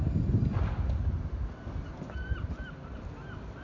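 A gull calls a quick series of about five short, arched notes, starting about halfway in. A low rumble fades away under the first half.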